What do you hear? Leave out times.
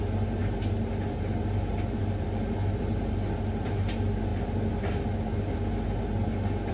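Hoover HLXC8TRGR 8 kg condenser tumble dryer running with a steady low motor hum as the drum turns the load. Now and then there is a faint tick.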